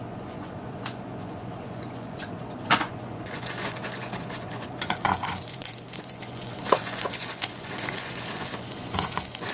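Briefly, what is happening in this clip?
Sliced onion sizzling and frying in hot toasted sesame oil in a large pot, stirred with a spatula.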